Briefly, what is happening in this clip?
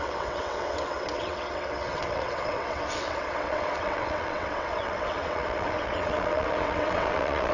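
Class 18E electric locomotives hauling a freight train toward the listener.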